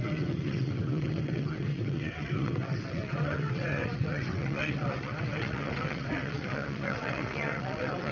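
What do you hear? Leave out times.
A motorcycle engine running steadily with a low drone, under indistinct chatter from a group of people.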